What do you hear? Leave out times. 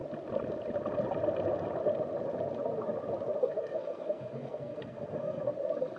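Muffled underwater water noise: a steady rush with gurgling, as heard through a camera under water.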